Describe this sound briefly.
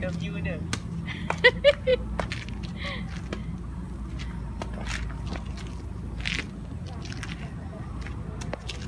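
Badminton rackets striking a shuttlecock in a rally.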